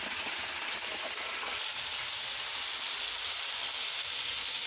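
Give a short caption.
Tap water running into a plastic measuring jug.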